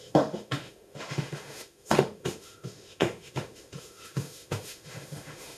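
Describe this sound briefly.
Hands patting and pressing risen bread dough flat on a countertop to knock the gas out of it.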